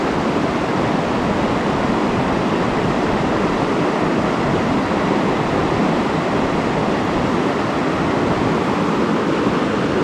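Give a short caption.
Fast-moving river water rushing steadily over shallow rocky riffles.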